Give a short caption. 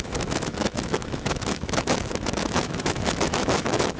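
Wind buffeting the microphone over a Lambretta scooter's two-stroke engine running at road speed.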